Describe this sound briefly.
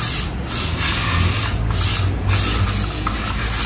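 A diabolo spinning on its string, whipped along by two hand sticks.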